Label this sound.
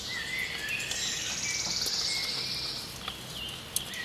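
birds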